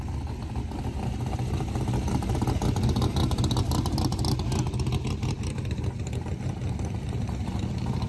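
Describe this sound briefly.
Hot-rod engines running loud as cars drive slowly past.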